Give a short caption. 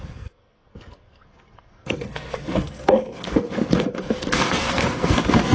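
A plastic scoop dug into a paper sack of poultry feed.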